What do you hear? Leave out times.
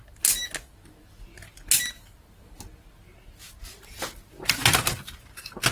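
Sharp clicks and knocks from hands handling equipment on a workbench.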